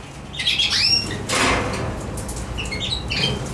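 Canary nestlings begging: thin, high cheeps in a cluster about half a second in and again near the end, with a brief rustle around the middle.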